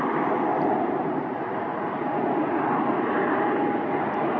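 Air France Boeing 777's twin GE90 jet engines running on the runway: a steady roar with a high, level whine.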